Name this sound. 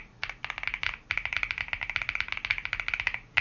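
mechanical keyboard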